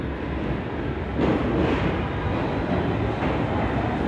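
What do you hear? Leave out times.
New York City subway 7 train running along the station platform, its wheels and motors growing steadily louder.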